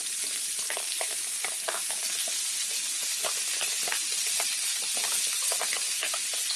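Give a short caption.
Minced-meat patties frying in a camp frying pan: a steady sizzle of hot fat with many small pops and spits.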